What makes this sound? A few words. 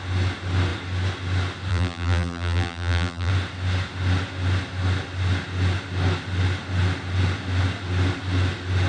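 hum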